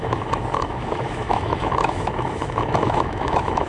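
Toy doll stroller rolling over asphalt, its plastic wheels and frame rattling and clicking with a constant rough scraping noise.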